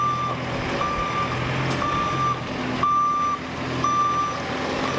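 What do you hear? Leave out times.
Reversing alarm on a JCB 540 telehandler backing up.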